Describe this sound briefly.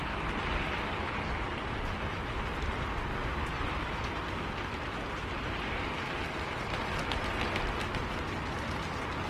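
Steady rain: an even hiss of rainfall with scattered drop ticks and slow, gentle swells, the masking bed laid over quiet subliminal affirmations.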